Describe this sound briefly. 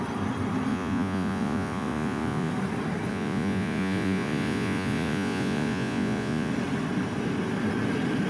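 Electric-hauled passenger train pulling out and gathering speed past the platform: coach wheels and bogies rumble louder and louder.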